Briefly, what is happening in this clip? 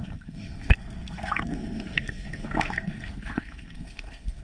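Sea water moving around an underwater camera: a low rumble with irregular clicks, knocks and gurgles.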